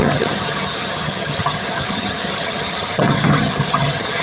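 Fireworks display: a volley of crackling bursts dies away, then after a lull of about three seconds a single sharp, loud bang with a few smaller pops after it.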